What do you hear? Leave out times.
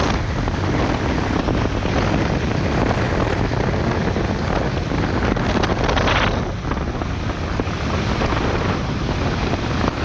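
Wind buffeting the microphone on a speedboat running fast across open sea, a steady low rumble underneath.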